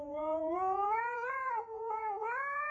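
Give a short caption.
Husky howling in long, wavering calls that rise and fall in pitch.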